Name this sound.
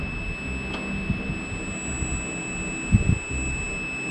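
multimeter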